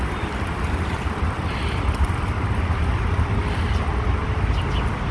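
Low, uneven outdoor rumble, the kind wind buffeting a phone microphone or distant traffic makes, with no clear single source.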